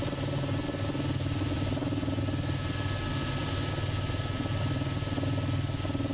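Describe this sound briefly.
Steady drone of a helicopter's engine and rotor, a low hum with a thin, steady high whine above it.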